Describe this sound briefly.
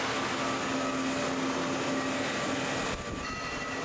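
Single-screw polystyrene extrusion line running: a loud, steady machine drone with a constant low hum and thin higher whines held throughout.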